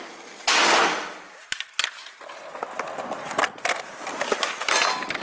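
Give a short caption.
Skateboard wheels rolling on concrete, the rolling swelling and fading several times, with a series of sharp clacks from the board.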